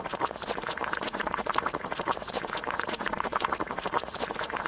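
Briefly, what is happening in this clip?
Water boiling, bubbling steadily as a dense, even run of small pops.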